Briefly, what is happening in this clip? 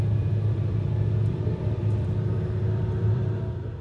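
Diesel railcar running under way.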